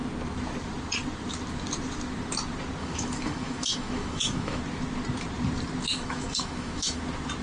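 Close-miked wet eating sounds: rice and mutton curry being mixed by hand on a steel plate and chewed, with a handful of sharp wet smacks and clicks, mostly in the second half, over a low steady hum.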